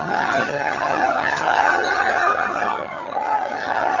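Several people talking over one another in steady, excited chatter.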